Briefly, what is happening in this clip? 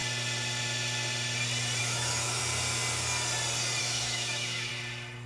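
Small benchtop lathe's electric motor and spindle running with a steady, high whine, driven by a new polyurethane round-cord belt.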